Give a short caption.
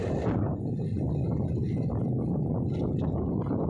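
Steady rush of wind over the microphone, with road noise, from a motorcycle riding along a road.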